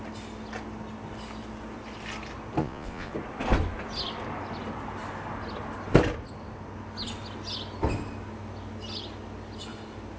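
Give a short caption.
Federal Signal STL-10 outdoor warning siren in its long winddown after the blast, its slowly coasting rotor giving a low, steady tone.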